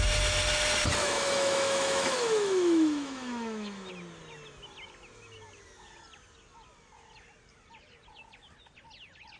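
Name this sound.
vacuum cleaner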